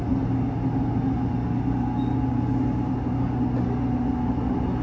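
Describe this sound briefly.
Interior running noise of an electric commuter train car at speed.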